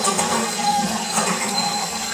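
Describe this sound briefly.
Water streaming from a thin plastic tube and splashing onto sand-covered toy auto rickshaws, washing the sand off, with a steady hum underneath.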